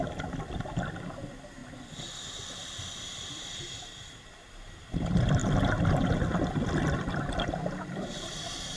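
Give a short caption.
Scuba diver breathing through a regulator underwater: a short high hiss on each inhale alternating with a longer rush of bubbling exhaust bubbles on each exhale, about five slow, even breaths. It is heard through a GoPro's waterproof housing.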